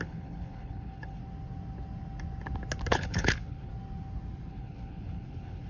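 Hands handling console parts on a workbench: scattered light clicks and knocks, with a louder cluster of clinks about three seconds in, over a faint steady hum.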